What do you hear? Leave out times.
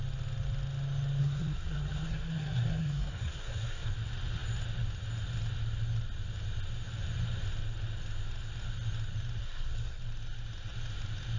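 Car driving steadily along a paved road.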